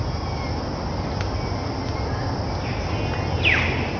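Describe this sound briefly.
Forest ambience: a steady high-pitched insect drone, with short downward-sliding chirps. They come singly a few times.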